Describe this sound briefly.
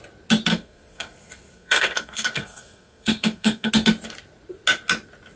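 Torque wrench ratchet clicking in short runs of sharp clicks on the cylinder head bolts of a Briggs & Stratton overhead-valve engine, as the bolts are re-checked at final torque after a head gasket replacement.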